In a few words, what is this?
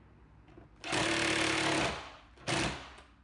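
impact driver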